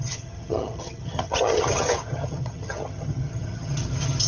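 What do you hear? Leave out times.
Beyblade spinning top winding down on a plastic stadium floor.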